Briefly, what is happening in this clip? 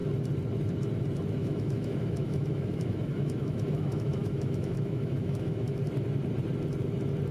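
Steady cabin drone of an airliner in flight on approach.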